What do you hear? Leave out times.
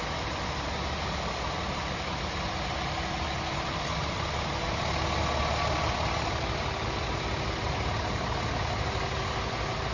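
Scania R truck engine idling steadily.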